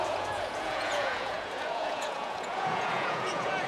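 Arena crowd murmuring steadily, many voices blended, with a few faint knocks from the court.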